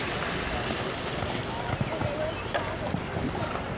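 Outdoor ambience with a steady rush of wind on the microphone and faint distant voices, broken by a few sharp thuds in the second half.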